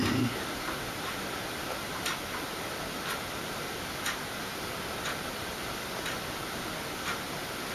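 A clock ticking faintly and evenly, about once a second, in a quiet room, with a brief soft low sound right at the start.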